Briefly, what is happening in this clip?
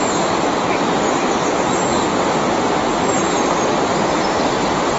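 Steady rush of flowing river water, with faint, short high bird chirps here and there.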